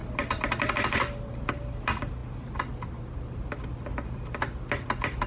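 Lubed Gateron Milky Yellow linear switches in a GK64X keyboard being pressed by hand, mostly without keycaps: a quick flurry of key clacks about half a second in, then scattered single presses. The switches are smooth, not scratchy.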